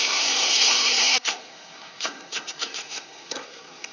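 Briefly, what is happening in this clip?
Bandsaw running and cutting lengthwise through a bark-covered log: a steady, high-pitched hiss of the blade through the wood.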